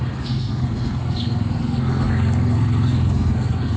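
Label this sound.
vehicle engine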